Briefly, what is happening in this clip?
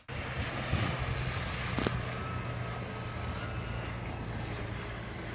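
A steady low motor hum under outdoor noise.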